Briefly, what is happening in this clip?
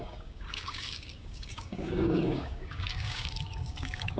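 Bamboo oar paddling a wooden country boat.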